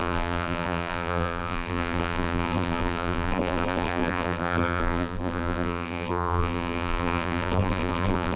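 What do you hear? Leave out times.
Mountain bike rolling fast down a dirt and rock trail, heard from a camera on the bike: a steady rush of tyre and wind noise with constant rattling of the bike.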